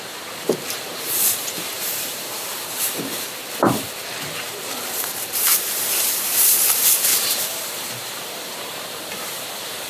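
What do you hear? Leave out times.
Plastic bags rustling and crinkling in short spells as seafood is bagged.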